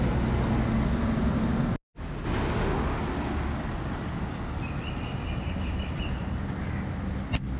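Steady road traffic noise, heavy in the low end, heard from the road while riding. The sound cuts out completely for a moment about two seconds in, and there is a single sharp click near the end.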